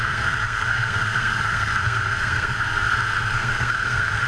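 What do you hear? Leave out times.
Steady rushing noise of travel at speed over snow on an action camera. It holds one unchanging pitch, with a low rumble under it, throughout.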